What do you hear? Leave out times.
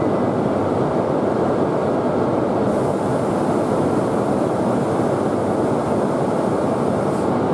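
Loud steady rushing noise of a Shinkansen train at a station.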